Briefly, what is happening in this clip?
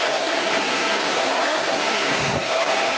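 Stick vacuum cleaner running over a hard floor: a steady rush of air under a steady high whine from the motor.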